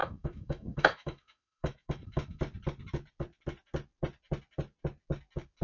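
Metal hammer tapping rapidly along the spine of a clamped book block, backing it: the blows lay the spine edges over to form the shoulders. Short even taps, about five a second, with a brief pause about a second in.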